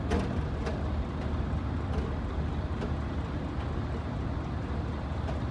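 Steady harbour ambience heard from a ship's deck: an even low rumble and hiss, with a few faint clicks.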